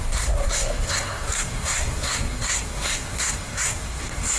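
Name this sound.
knife scraping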